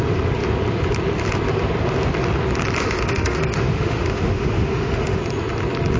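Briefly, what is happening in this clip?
Wind and road noise from a road bike riding at speed, with a steady hum from the tyres on the tarmac.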